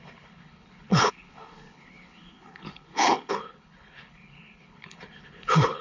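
A man's forceful exhalations from exertion during push-ups, three short sharp puffs about two seconds apart, with a faint grunt in the voice.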